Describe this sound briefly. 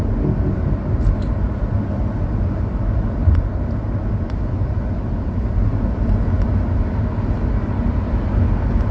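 Steady low rumble of a car driving at speed, tyre and engine noise heard from inside the cabin.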